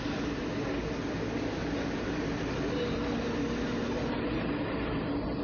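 Walt Disney World monorail train standing at the station, heard inside the cabin: a steady mechanical hum with a low drone, and a fainter higher tone joining about halfway.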